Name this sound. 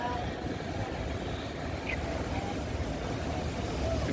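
machinery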